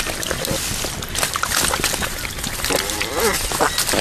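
Fish slapping and splashing in a shallow pool of mud and water, with irregular sharp slaps and wet squelches as hands grab them out of the mud.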